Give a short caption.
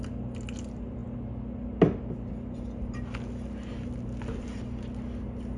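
A hand squeezing wet, shaggy flour-and-water dough in a steel bowl, with soft squelching.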